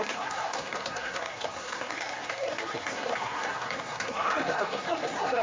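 Several voices shouting short calls across a football pitch, overlapping. A long chanted note from supporters tails off at the very start.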